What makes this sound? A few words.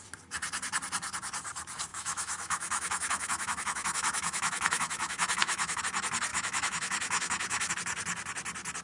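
pencil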